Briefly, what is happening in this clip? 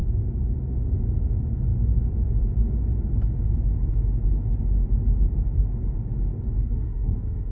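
Steady low rumble of a car being driven, heard from inside the cabin: tyre and engine noise.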